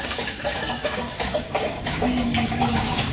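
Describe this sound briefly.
Water pouring from a plastic bottle into a tall tumbler, a steady splashing stream as the cup fills.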